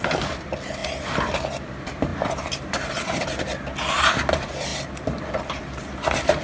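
Wooden spoon stirring and folding thick cassava fufu dough in a stainless steel pot as it cooks, giving irregular rubbing and scraping strokes against the pot, with one stronger swish about four seconds in.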